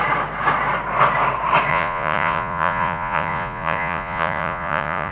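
Steam locomotive working, its exhaust beats coming at an even pace of about two a second over a steady hiss.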